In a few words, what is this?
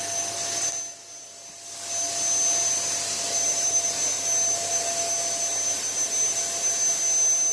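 vacuum cleaner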